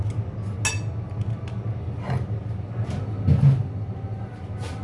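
Metal spoon clinking and scraping against a silicone spatula and a bowl as ground coriander is scraped onto raw fish pieces. There are a few sharp clinks, a louder knock about three and a half seconds in, and a longer scrape near the end.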